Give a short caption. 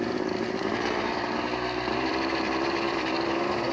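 Dirt bike engine revving up and down.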